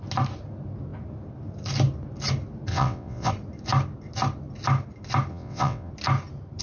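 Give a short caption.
Kitchen knife chopping green chilies into small pieces.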